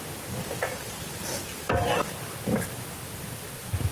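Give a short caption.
Hot oil sizzling steadily under a batch of fried quails while a metal ladle scoops them out of a large pan, knocking and clinking against the metal a few times.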